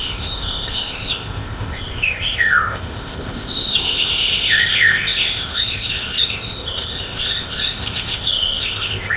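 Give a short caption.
Several songbirds singing at once, a busy mix of chirps, trills and whistled phrases, with a sharp downward-sliding note now and then.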